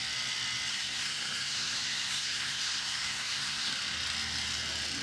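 Battery-powered Braun facial cleansing brush running with a steady whir as its vibrating bristle head is moved over the face.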